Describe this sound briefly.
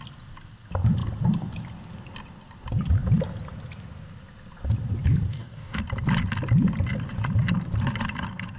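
Muffled underwater water noise picked up through a GoPro's waterproof housing on a line hanging at depth.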